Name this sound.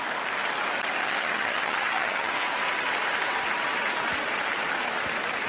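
crowd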